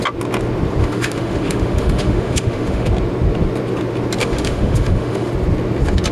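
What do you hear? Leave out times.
Scattered clicks and light taps as a UNI-T UT90A multimeter's plastic case is handled and screwed back together with a screwdriver, over a steady low hum.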